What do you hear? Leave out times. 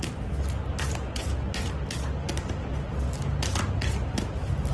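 A deck of tarot cards shuffled by hand, with many irregular sharp snaps and slaps of the cards over a low hum.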